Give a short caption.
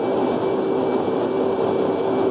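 Steady rushing noise of airflow and jet engines inside an F/A-18 Hornet's cockpit in flight.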